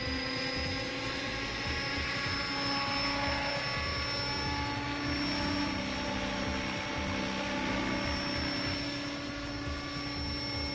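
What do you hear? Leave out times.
Electric RC model helicopter with T-Rex 600 mechanics lifting off and flying.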